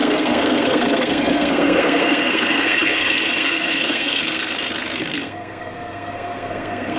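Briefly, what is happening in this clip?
A hand-held turning tool cuts a spinning block of pitch pine on a wood lathe, with a loud rasping hiss of shavings coming off the wood.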